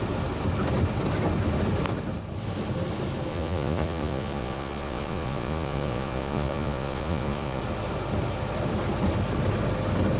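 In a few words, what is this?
dump truck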